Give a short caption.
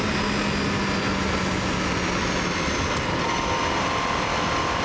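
Ariel Atom V8's 3-litre V8, built from two Hayabusa engines, heard from the cockpit accelerating hard through the gears: the pitch climbs steeply and drops back at each upshift. It comes in three cut-together stretches.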